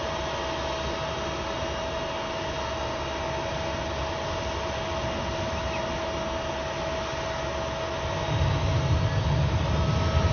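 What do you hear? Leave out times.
Sikorsky S-64 Air-Crane helicopter's twin turboshaft engines and rotor running on the ground with a steady turbine whine.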